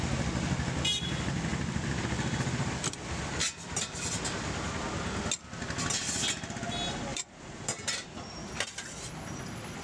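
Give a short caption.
Steady street traffic with running engines, overlaid by many short clinks and knocks of a steel spoon and knife against steel bowls and pots.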